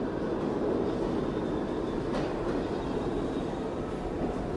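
A Pullman Standard R46 subway train pulls into an underground station, a steady rumble of wheels on the rails, with one sharp click about two and a half seconds in.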